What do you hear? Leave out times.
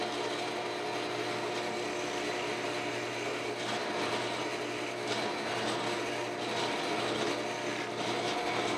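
Drill press running steadily as a 3/4-inch bit bores a hole into a wooden board, the motor hum under the noise of the bit cutting wood.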